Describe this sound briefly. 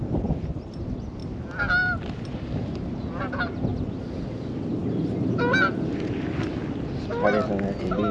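Geese honking in short separate bouts.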